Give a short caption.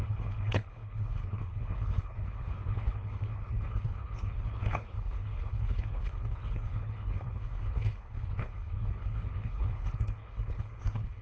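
Wind buffeting the microphone of a handlebar-mounted action camera on a road bike at racing speed, with steady road and tyre noise and scattered sharp clicks and rattles from the bike and mount over the bumps.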